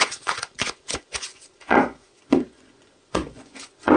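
Tarot deck being shuffled by hand: an irregular run of short card clicks and flicks, with a few louder slaps about two seconds in and again shortly after.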